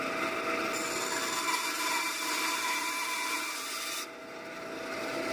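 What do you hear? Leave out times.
Craftsman 10-inch bandsaw running with a steady hum.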